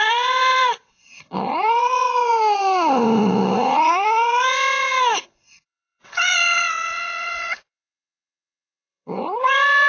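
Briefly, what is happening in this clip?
Recorded domestic cat yowls played from a cat-sounds app.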